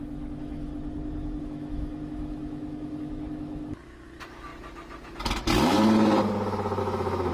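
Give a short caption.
Straight-piped exhaust of a tuned Nissan GT-R R35's twin-turbo V6, idling steadily.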